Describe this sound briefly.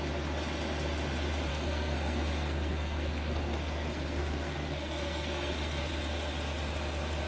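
A steady low machine hum with an even hiss over it, like a running fan or heater.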